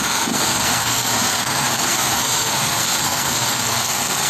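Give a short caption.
Potato sticks deep-frying in hot oil in a steel pot: a steady sizzle with small pops.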